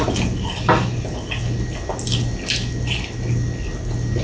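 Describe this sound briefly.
Eating hard-shell tacos: chewing.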